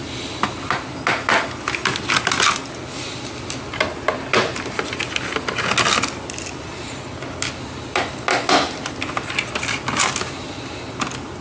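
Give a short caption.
Irregular small clicks and taps of a screwdriver turning out screws on a laptop's plastic bottom case, with the laptop handled on a hard surface.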